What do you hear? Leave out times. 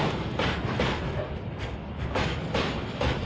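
Wheels of a passing double-stack container freight train clattering over the rail joints, sharp clicks arriving in close pairs over a steady rumble.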